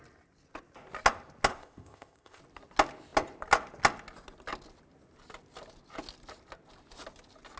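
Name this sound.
hammer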